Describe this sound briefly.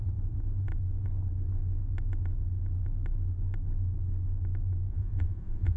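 Car driving slowly on a narrow lane, heard from inside the cabin: a steady low rumble of engine and tyres with many scattered light clicks and rattles.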